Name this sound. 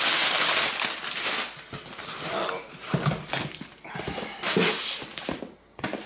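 packing paper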